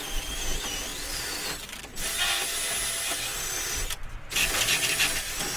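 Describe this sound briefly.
Cordless DeWalt drill running in three long bursts with short breaks, scrubbing tar underseal and grime off a rusty brake line union.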